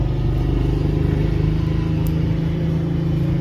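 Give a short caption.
A motor engine running steadily with a low hum.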